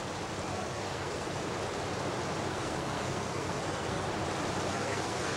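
Steady rush of flowing water from a forested mountain valley, even and unbroken, with a faint bird chirp near the end.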